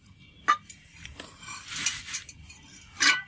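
Steel cleaver blade being turned over on a concrete floor: light clicks, a short scrape about halfway through, and a louder metallic clink near the end.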